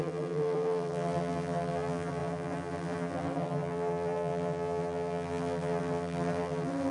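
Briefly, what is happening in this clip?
Tohatsu M50D2S two-stroke outboard with a water-jet unit running under way.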